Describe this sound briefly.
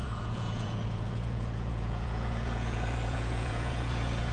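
Kenworth T800's Caterpillar C-15 diesel heard from inside the cab, pulling a heavy end dump load through the gears.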